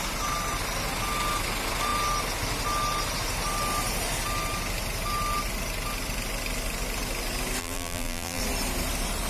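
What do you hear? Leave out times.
Heavy diesel engine of a Scania K410iB coach idling with a steady low rumble.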